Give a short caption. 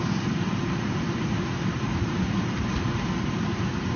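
Steady hum and rush of air from a running ventilation fan, even and unbroken, with a few faint ticks.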